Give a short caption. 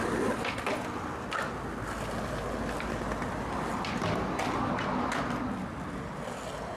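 Skateboard wheels rolling on pavement, with about nine sharp clacks of the board hitting the ground spread throughout: tricks being popped and landed.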